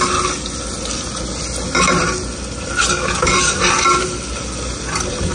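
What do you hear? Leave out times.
Metal spoon scraping and clacking against a pressure cooker while onions, whole spices and ginger-garlic-chilli paste are stirred and fried in oil, with a steady sizzle underneath.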